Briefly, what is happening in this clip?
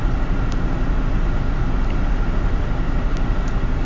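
Steady low rumble of a car heard from inside the cabin, with a few faint ticks.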